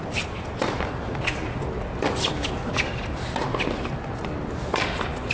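Tennis ball struck by rackets in a rally: a sharp serve strike about a second in, then further crisp hits and bounces roughly a second apart, over a low crowd murmur.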